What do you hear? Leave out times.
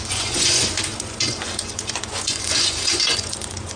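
Burning wood and embers scraped and raked across the floor of a wood-fired pizza oven with a makeshift wooden tool, in repeated strokes.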